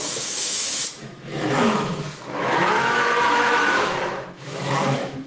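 CNC milling machine with a Jäger high-frequency spindle cutting and moving its head: a steady high hiss for about a second, then the axis drives whining up and down in pitch as the head travels. It cuts off suddenly near the end.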